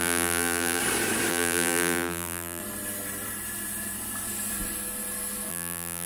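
Samsung WF1702NHWG washing machine starting a rinse-and-spin cycle: a rushing hiss of water flowing in through the inlet valve and dispenser cuts off suddenly about two and a half seconds in, leaving the machine's steady hum.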